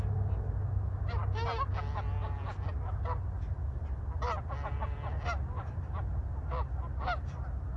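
Canada geese honking in short, repeated calls, scattered irregularly throughout, over a steady low rumble.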